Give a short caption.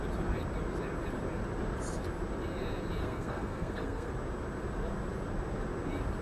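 Car accelerating, heard from inside the cabin.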